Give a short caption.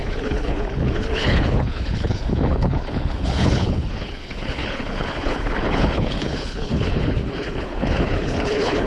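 Wind buffeting the microphone during a mountain bike ride on a wet, puddled trail, over the steady rolling noise of the tyres, with frequent knocks and rattles from the bike.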